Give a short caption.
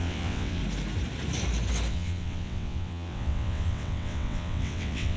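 Road traffic at a railway level crossing: truck and other vehicle engines passing over a heavy low rumble.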